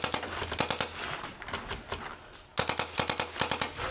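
Paintball marker firing two rapid volleys of shots, about a second each, the first at the start and the second nearly three seconds in.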